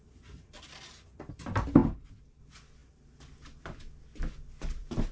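A wooden 2x4 board being lifted off a desk and set down, giving a string of knocks and clunks, the loudest a dull thump about one and a half seconds in, followed by several lighter knocks.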